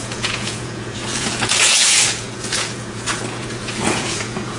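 Gift wrapping and tissue paper rustling and crinkling as a present is unwrapped by hand, with one louder burst of paper noise about two seconds in, lasting about half a second.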